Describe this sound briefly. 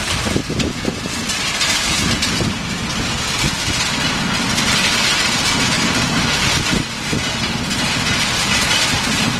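Track maintenance machine working the ballast.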